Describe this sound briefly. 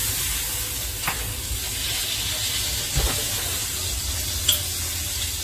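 New York strip steaks sizzling steadily in olive oil in a hot carbon steel pan, with a few sharp clicks through it, the loudest late on.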